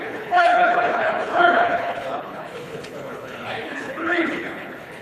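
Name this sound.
sword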